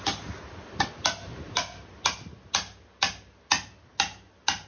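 A hammer striking metal: a quick run of blows, then steady blows about two a second, each with a short ring.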